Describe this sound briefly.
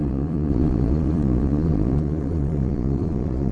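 Jet airliner cabin noise heard from a window seat: a steady low rumble of engines and rushing air. It changes suddenly several times as separate clips from different stages of the flight are cut together.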